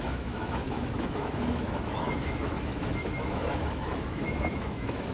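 N scale model freight train rolling along layout track: a steady rumble and clatter of small wheels on rail.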